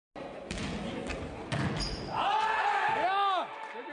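A Faustball is struck and bounces on a sports-hall floor: several sharp hits in the first two seconds, echoing in the large hall. Then come loud, rising-and-falling shouts from players or spectators.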